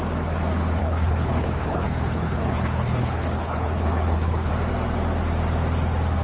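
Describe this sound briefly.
A narrowboat's diesel engine running steadily at cruising speed, a deep continuous drone, echoing off the walls of the stone and brick canal tunnel.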